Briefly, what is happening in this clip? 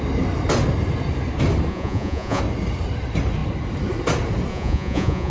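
Container freight train passing on the near track.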